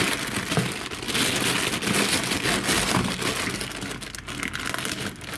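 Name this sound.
plastic bag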